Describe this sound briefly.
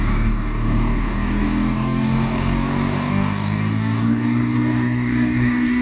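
Aprilia sportbike engine at speed, heard from on the bike, its pitch climbing and falling with the throttle over steady wind noise.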